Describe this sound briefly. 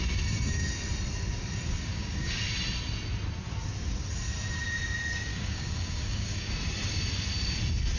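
Empty covered hopper cars of a freight train rolling past: a steady low rumble of steel wheels on the rails, with thin, high wheel squeals coming and going.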